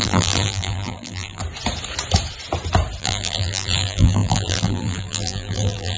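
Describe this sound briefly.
Miniature dachshund puppies' claws clicking and scrabbling irregularly on a hard floor as they wrestle.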